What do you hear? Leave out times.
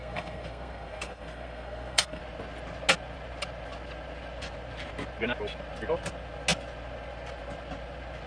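Scattered sharp metallic clicks and clinks as bolts are pushed by hand through the metal handle and frame of an Earthway garden seeder, over a steady low hum.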